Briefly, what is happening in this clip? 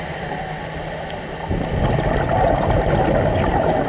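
Scuba diver breathing through a regulator, heard underwater.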